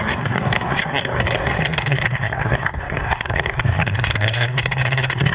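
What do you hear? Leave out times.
Engine of a Kymco 250 sport quad riding a dirt forest track, its revs rising and falling again and again as the throttle is worked, over a steady rushing noise of wind and rough ground.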